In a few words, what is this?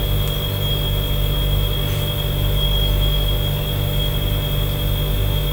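hum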